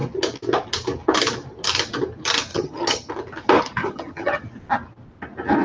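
Clattering and scraping of a plastic visor and its screw against a football helmet shell as the visor is held in place and the first screw worked in: a quick, uneven run of short rattles and clicks that stops near the end.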